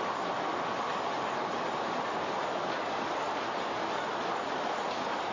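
Steady machine noise of a sawmill's lumber conveyor line running boards through a grading machine, with a faint high whine and a few light clicks.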